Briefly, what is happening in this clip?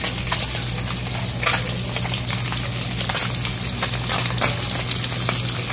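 Whole pond smelt frying in hot oil in a pan: a steady sizzle with frequent sharp crackles and pops, over a low steady hum.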